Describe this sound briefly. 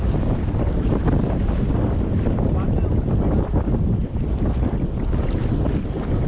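Strong wind buffeting the microphone, a steady low rumble, over choppy water with waves splashing.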